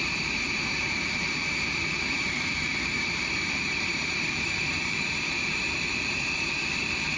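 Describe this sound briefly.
Brazing torch flame hissing steadily with a high whistling tone while it heats a copper refrigerant line joint.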